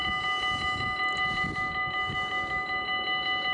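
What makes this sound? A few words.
level crossing bell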